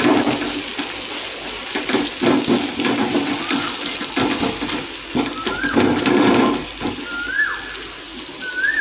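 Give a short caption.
Sliced onions sizzling in oil and butter in a metal kadai, with a metal spatula scraping and knocking against the pan as they are stirred.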